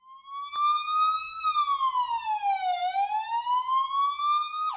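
A siren wailing: its pitch climbs, falls and climbs again in slow sweeps of a second or two, then gives a couple of quick yelps and cuts off.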